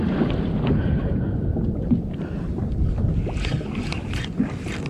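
Wind and water noise aboard a small fishing boat at sea: a steady low rumble with no engine note. A few faint clicks or knocks come near the end.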